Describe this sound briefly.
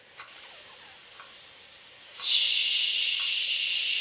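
A woman's forced 'engaged exhale' breath-work sequence.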